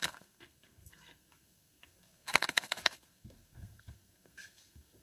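A plastic surprise egg shaken by hand, the toy and candy inside rattling in quick runs of clicks: at the start and again about two and a half seconds in, with a few light handling clicks after.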